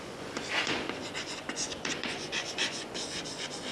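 Chalk writing on a chalkboard, faint scratching strokes with a few sharper taps of the chalk, about a second in and twice around the middle.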